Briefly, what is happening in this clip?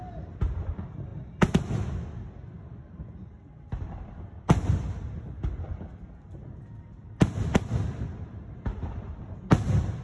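Aerial fireworks shells bursting overhead.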